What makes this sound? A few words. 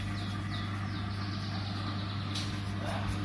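marker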